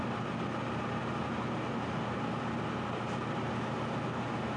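Steady hum and hiss of room ventilation, even and unchanging.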